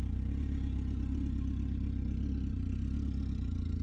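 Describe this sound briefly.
Loud Kawasaki ZX10 inline-four sport-bike engine idling.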